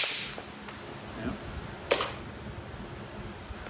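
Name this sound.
flint knapping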